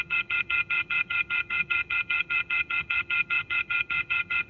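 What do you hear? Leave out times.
Telephone off-hook warning tone.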